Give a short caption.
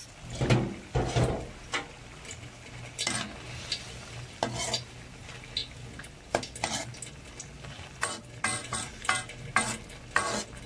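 Metal ladle stirring liver pieces in a nonstick wok.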